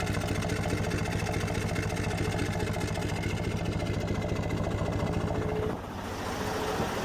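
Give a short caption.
Yamaha MD201KHY inboard marine diesel engine running steadily.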